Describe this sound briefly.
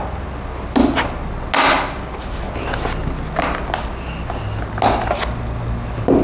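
Hard plastic clicks and knocks as a screwdriver bit case and its bit tray are handled, about ten separate sharp taps.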